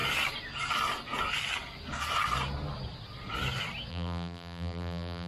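Rasping strokes of a hand pad rubbed across the face of a freshly stripped concrete wall, roughly one or two a second for the first few seconds. A low hum comes and goes underneath.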